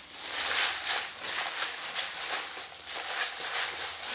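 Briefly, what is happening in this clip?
A plastic-gloved hand tossing and mixing seasoned leafy greens in a stainless steel bowl, making a wet rustling and squishing.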